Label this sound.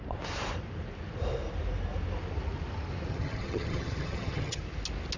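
wind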